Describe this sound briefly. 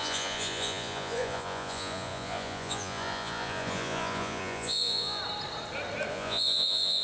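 Basketball being dribbled and bounced on a hardwood gym floor, with high squeaks from sneakers and voices calling out, all echoing in a large hall.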